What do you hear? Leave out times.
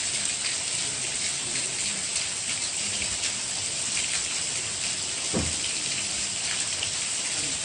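Steady hiss of heavy rain.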